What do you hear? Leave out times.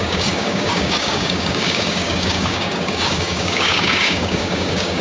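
Concrete mixer machine's engine running steadily, with the scrape and rattle of stone chips being scooped into metal pans several times.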